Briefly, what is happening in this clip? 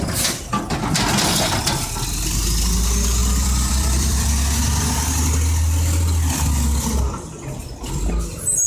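Mack LE garbage truck with an Amrep automated side-loader arm working at the curb.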